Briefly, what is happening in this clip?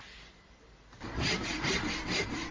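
Hand woodworking with a chisel.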